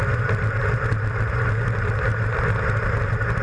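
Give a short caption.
Steady, loud wind rush and low rumble buffeting a handlebar-mounted action camera as a road bicycle descends at speed.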